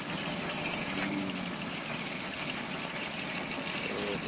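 Engine of a wooden river passenger boat idling steadily as it lies alongside the jetty.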